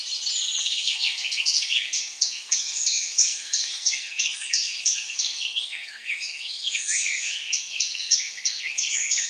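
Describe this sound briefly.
A dense chorus of small songbirds singing from the wetland reeds and woods, with rapid, repeated high notes overlapping.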